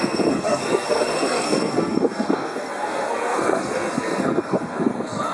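First Great Western HST (InterCity 125) passing slowly, its Mark 3 coaches' wheels rumbling and clicking irregularly over the track. A thin, steady high whine sounds through the first half.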